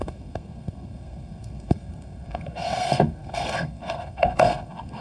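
Handling noise from a small plastic desk fan being shifted about by hand: two short rubbing scrapes around the middle, then a click and a sharp knock a little later.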